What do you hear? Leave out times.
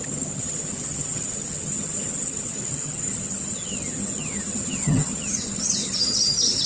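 Steady high-pitched insect drone.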